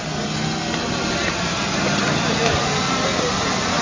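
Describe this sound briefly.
Electric motors and propellers of a small remote-controlled aircraft hovering overhead while it lifts a flag. They give a steady hum that wavers in pitch.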